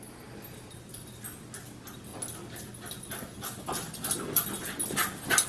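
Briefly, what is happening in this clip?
A dog running back with its ball.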